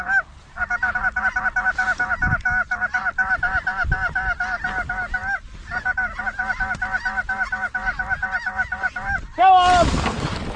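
Snow goose calls repeating rapidly and evenly, about four a second, with two short breaks. Near the end comes a rush of noise, then a fast volley of about eight shotgun shots.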